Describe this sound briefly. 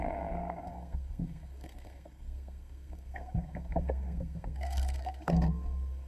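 Water heard through a submerged camera.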